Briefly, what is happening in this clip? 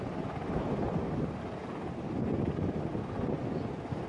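Wind buffeting the microphone.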